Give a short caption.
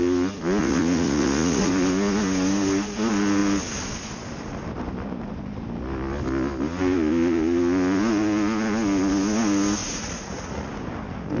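Honda CRF250R single-cylinder four-stroke motocross engine heard from the rider's helmet, revving hard and climbing in pitch through the gears.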